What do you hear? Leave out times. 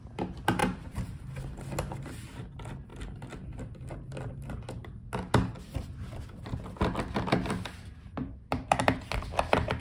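Scattered light clicks and ticks, some in quick clusters, of a precision screwdriver turning out the bottom-cover screws of a Lenovo ThinkPad X13 Gen 2 laptop.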